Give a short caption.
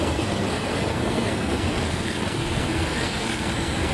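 A CSX freight train passing close by.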